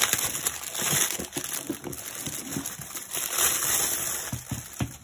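Clear plastic bag crinkling and rustling as a large cardboard gift box is slid out of it, fading near the end, with a few soft knocks.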